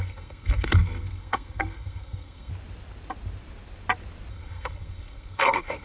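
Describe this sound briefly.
Irregular bumps, clicks and rustles from a handheld camera being handled and turned.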